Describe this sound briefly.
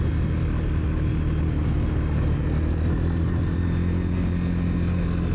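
Sport quad (ATV) engine running steadily under way.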